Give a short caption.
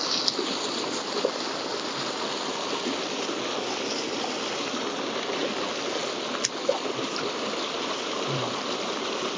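Steady rush of water pouring from an outlet into a canal, churning at the base of the concrete wall.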